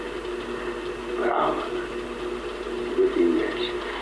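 Hiss and steady hum of a 1948 magnetic wire recording. Two brief faint sounds from the room come through it, one about one and a half seconds in and one past the three-second mark; the second is a short murmur of a voice.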